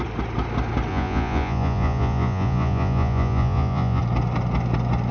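John Deere 60's two-cylinder engine idling, a steady, rapid, even pulse.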